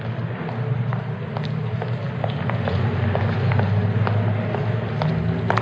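City street sound: a steady low traffic hum with footsteps clicking irregularly on the pavement, several walkers at once.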